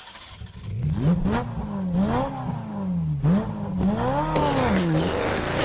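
A motor starting abruptly a moment in and revving up and down in quick sweeps about five times, then climbing steadily in pitch near the end.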